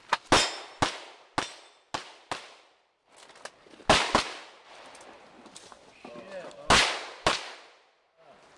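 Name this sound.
pistol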